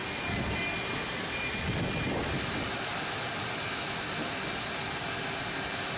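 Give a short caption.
Aircraft carrier flight-deck noise.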